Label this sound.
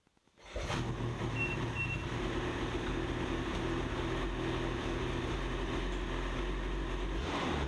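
snowmobile engine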